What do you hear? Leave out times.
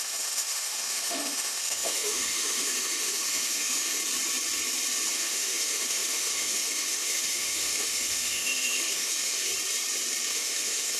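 Diced potatoes frying in hot refined vegetable oil in a kadai: a loud, steady sizzle.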